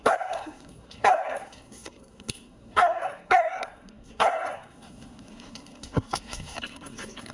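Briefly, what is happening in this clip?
Samoyed puppy barking.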